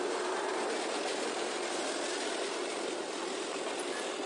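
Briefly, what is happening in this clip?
Street traffic.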